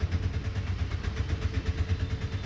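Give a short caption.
Auto-rickshaw's small single-cylinder engine idling, a fast, even putter heard from inside the cab.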